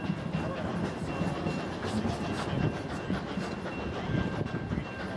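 Narrow-gauge steam train rolling along the rails, heard from an open-air passenger car: a steady rumble and rattle of the wheels and cars, with thin high tones that come and go.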